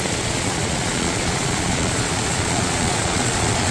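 Steady rushing of a small stream running over rocks, growing slightly louder toward the end.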